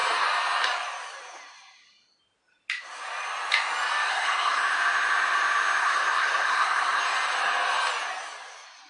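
Handheld electric heat gun blowing steadily, then switched off with its fan winding down over about a second. About three seconds in it clicks back on, runs steadily for around five seconds, and is switched off again, winding down near the end.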